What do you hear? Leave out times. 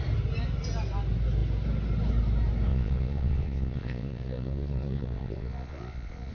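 Steady low rumble of wind on the microphone, with faint voices of people in the background.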